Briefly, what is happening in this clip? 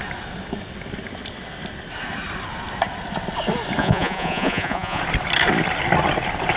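Underwater ambience heard through an action camera's waterproof housing: water movement and scattered faint clicks.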